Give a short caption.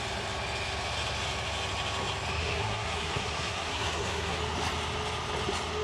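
JNR DE10 diesel-hydraulic shunting locomotive, its V12 diesel running as it works a rake of freight wagons.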